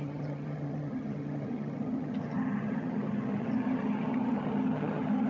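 A formation of nine Pilatus PC-7 single-turboprop trainers droning overhead, a steady low propeller hum that grows gradually louder as they approach.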